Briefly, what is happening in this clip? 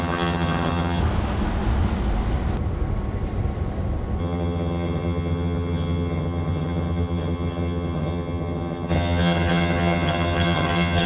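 NSW 42 class diesel-electric locomotive 4204 running past with its passenger train.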